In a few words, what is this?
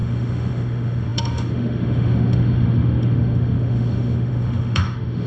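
bore gauge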